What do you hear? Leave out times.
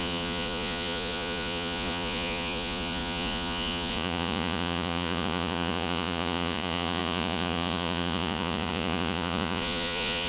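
Circular saw bench belt-driven by a stationary single-cylinder diesel engine, ripping waru (sea hibiscus) planks lengthwise. The engine runs steadily throughout, while the hiss and whine of the blade cutting the wood come and go over several passes.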